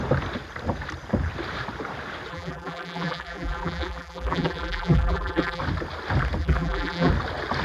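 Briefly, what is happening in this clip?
A kayak being paddled on a river.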